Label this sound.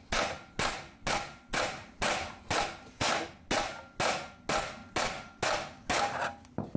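hammer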